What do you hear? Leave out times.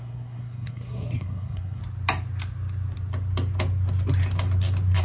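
Hand screwdriver driving a screw into the washer's sheet-metal front panel bracket.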